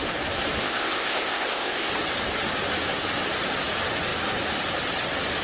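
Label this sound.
stream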